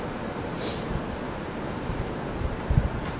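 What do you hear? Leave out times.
Steady room hiss with faint rustling of a merino T-shirt being pulled on over the head.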